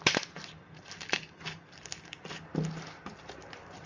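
Hands squeezing and pulling a large glue slime mixed with foam beads, giving irregular crackly, crunchy pops and clicks with a few squishes.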